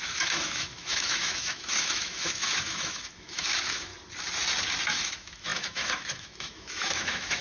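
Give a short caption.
Artificial flowers and leafy stems rustling and crinkling in irregular bursts as hands push and rearrange them.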